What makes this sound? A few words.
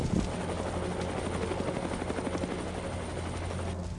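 helicopter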